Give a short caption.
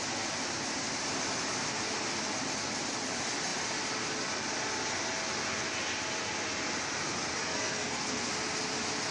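Wood sawdust-making machinery running, a steady loud noisy drone from its electric motors and conveyors.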